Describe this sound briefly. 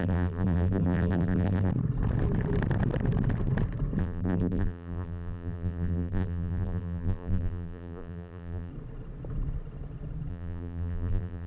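A mountain bike rolling fast over a rooty dirt trail, heard close to the front wheel: a steady tyre rumble with a rattling clatter and knocks from roots and bumps. It gets louder in several rough stretches.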